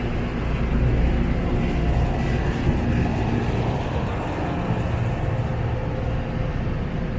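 City street traffic: a steady rumble of vehicle engines running and passing.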